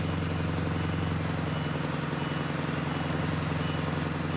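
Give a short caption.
Scania R500 V8 diesel engine running steadily and loudly through an open exhaust pipe while a reversing alarm beeps.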